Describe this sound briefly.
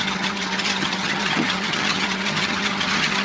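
Model trains running on the layout.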